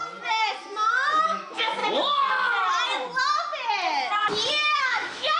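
Excited, high-pitched voices exclaiming and laughing over one another, with cries sweeping up and down in pitch: a delighted reaction to an unwrapped gift.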